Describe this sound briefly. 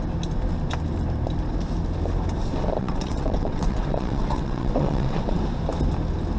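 4x4 engine running low and steady as the vehicle crawls along a muddy, rutted track, with frequent knocks and rattles as it lurches over the ruts.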